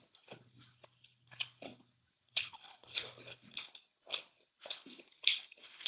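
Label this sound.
chewing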